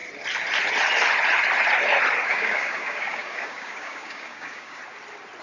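Congregation applauding, swelling about half a second in and then slowly dying away.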